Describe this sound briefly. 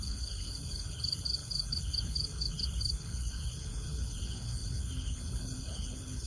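Insects in a steady high-pitched drone.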